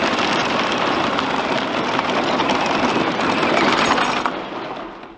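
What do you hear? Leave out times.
Kids' battery-powered ride-on John Deere toy tractor driving over gravel while towing a small trailer.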